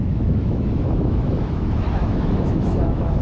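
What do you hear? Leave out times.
Strong wind buffeting the microphone in a steady low rumble, with ocean surf breaking and washing up the beach underneath.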